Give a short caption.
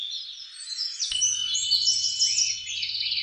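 A dense chorus of birds chirping and trilling, many calls overlapping.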